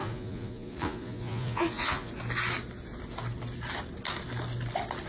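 Paper mailer being handled and pulled open: a few sharp crackles and a short rustle of paper.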